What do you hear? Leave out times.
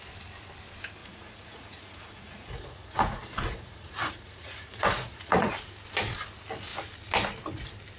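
Sliced onions sizzling in a frying pan while a wooden spatula stirs them and knocks against the pan.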